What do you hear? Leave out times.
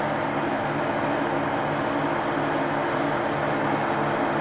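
Combine harvester's diesel engine running steadily at working speed.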